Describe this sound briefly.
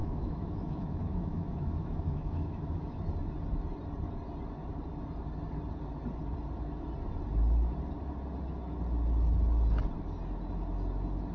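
A car driving, heard from inside its cabin: a steady low rumble of engine and road noise that swells louder several times.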